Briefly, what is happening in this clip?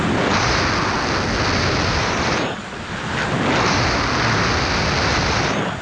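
Skis carving down a groomed piste: a loud rushing of wind on the action camera's microphone mixed with the edges scraping over packed snow.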